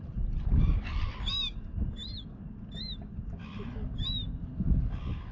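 Silver gulls calling over a fish: four short, harsh squawks, each rising and falling in pitch, spaced out between about one and four seconds in, with bursts of scuffling as two gulls flap and fight near the end.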